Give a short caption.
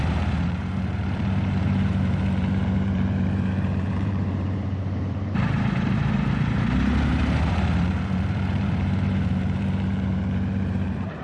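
Propeller aircraft's piston engine running at a steady drone.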